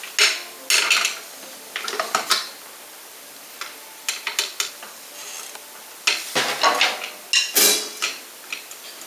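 Irregular clicks, knocks and metallic clinks from drumsticks and hardware being handled at a drum kit, with no beat played yet. The clinks come in small clusters, the loudest a little past the middle.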